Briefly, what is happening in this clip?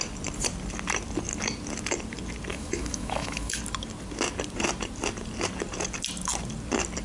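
Close-miked chewing and biting of a crisp fresh cucumber: irregular small crunches and wet mouth clicks.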